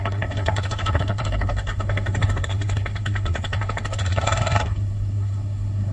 berlin, friedelstraße: gaszähler - the city, the country & me: gas meter
the city, the country & me: january 8, 2011